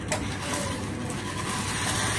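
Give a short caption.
Remote-control monster truck's small electric motors and gears whirring as it drives over dusty concrete and grit, with a couple of sharp clicks.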